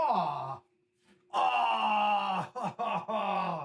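A man's wordless vocalizing: a short falling 'oh' in the first second, then a long, drawn-out groan that drops in pitch near the end.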